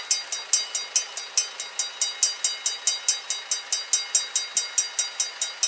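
Level-crossing warning bells ringing rapidly, about four to five strikes a second, while the barriers lift after the train has passed.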